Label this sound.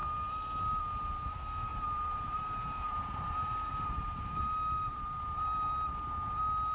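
backup alarm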